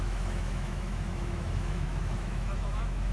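Boat engine running steadily: a constant low rumble with a noisy hiss over it.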